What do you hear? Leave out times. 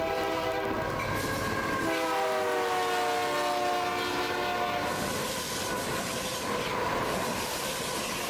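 Air horn of Union Pacific diesel freight locomotives sounding for a grade crossing: a long blast, a short one.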